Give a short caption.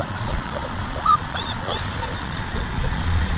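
Saint Bernewfie puppies whimpering and yipping in short, high cries: a few scattered ones early.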